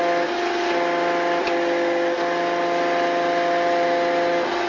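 Steady machine drone with several constant humming tones. Two of the tones drop out briefly about half a second in, and one cuts off near the end.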